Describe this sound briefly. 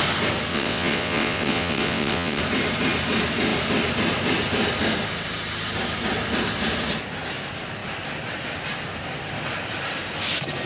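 Workshop repair noises.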